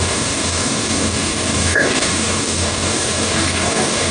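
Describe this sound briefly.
Metal ladle stirring and scraping a thick onion-tomato masala in an aluminium pot.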